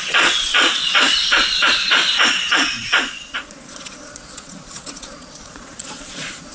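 An animal calling in a fast, even series of sharp calls, about three a second, over a thin steady whine like an insect's; both stop abruptly about three seconds in, leaving faint outdoor background.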